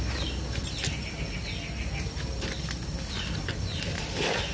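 Small birds chirping again and again in short falling notes, with one sharp click about a second in and a brief rustle near the end as the leaf-wrapped pitha is lifted from the iron pan.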